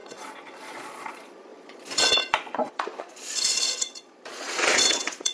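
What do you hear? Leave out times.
Nuts, seeds and oats poured into a glass mixing bowl, in a series of short rattling pours with sharp clinks of almonds and pumpkin seeds against the glass.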